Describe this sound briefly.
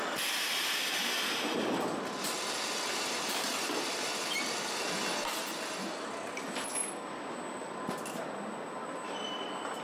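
Car assembly line machinery running steadily, with scattered sharp metallic clanks and knocks.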